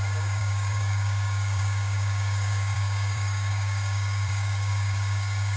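Small benchtop lathe running steadily with a wooden workpiece spinning in its chuck: a strong, even low motor hum with a faint steady whine and hiss above it.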